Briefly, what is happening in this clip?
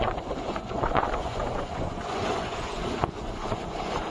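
Wind rushing over the microphone of a moving motorcycle, mixed with motorcycle engines running as other motorbikes pass the other way.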